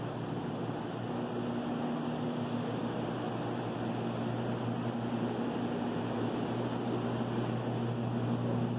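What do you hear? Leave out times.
Steady low mechanical drone: a constant hum with a rushing hiss over it, dipping briefly a few times.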